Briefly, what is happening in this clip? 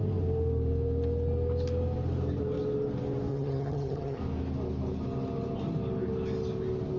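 2003 New Flyer D40LF diesel bus engine idling from inside the cabin.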